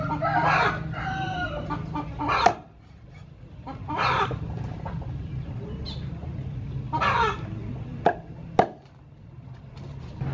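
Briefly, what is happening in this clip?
A cleaver chops raw chicken on a wooden cutting board, about six sharp single strikes spaced irregularly.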